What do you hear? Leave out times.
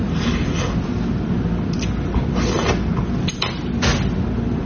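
Close-miked eating of braised pig tail: a string of short sucking and smacking mouth sounds as meat is bitten and sucked off the bone, over a low steady hum.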